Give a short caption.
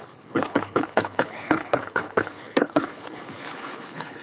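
A hammer knocking on the shattered front glass of a 100-watt Renogy solar panel.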